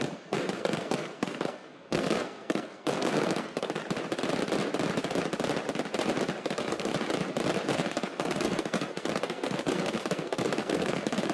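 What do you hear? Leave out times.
Daylight fireworks going off in a rapid, nearly continuous barrage of bangs and crackling, easing off briefly a couple of times.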